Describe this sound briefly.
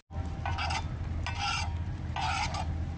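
Beef tikka masala sizzling and frying on a large iron tawa while a spatula stirs and scrapes through it, with scattered clicks of the spatula on the pan.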